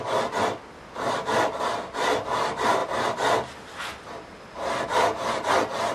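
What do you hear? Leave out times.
Japanese pull saw crosscutting a tenon shoulder in a wooden block, cutting on the pull stroke along a knife-scored line.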